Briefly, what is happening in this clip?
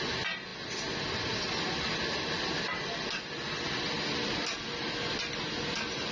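Chicken sizzling steadily in oil on a large metal tawa griddle. A metal spatula scrapes and knocks against the griddle in sharp, irregular clacks.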